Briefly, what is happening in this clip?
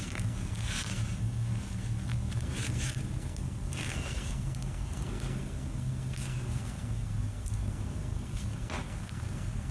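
X-Acto knife blade cutting through a paper pattern and sandblast resist laid on glass.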